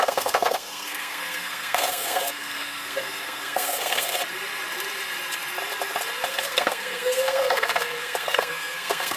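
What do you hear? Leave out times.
Gas blowtorch hissing steadily while a metal paint scraper scrapes heat-softened underseal off a car's steel underbody in short, irregular strokes.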